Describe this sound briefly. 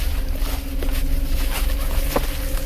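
Footsteps and brushing through tall weeds, a few faint scattered snaps, over a steady low rumble on the microphone.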